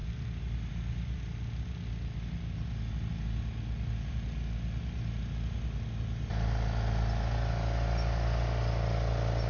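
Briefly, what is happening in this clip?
Garden tractor engine running steadily.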